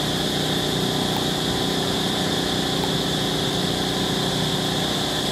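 Steady background noise: an even hiss with a constant high band and a low hum, unchanging throughout, with no distinct sounds standing out.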